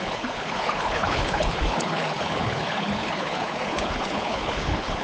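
Shallow river current flowing past, a steady rushing of water.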